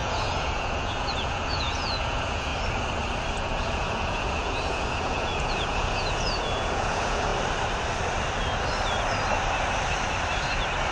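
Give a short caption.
Outdoor ambience: small birds chirping in many brief, high notes scattered throughout, over a steady hiss and a low rumble.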